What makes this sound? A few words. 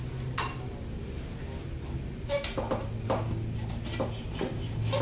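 hand tapping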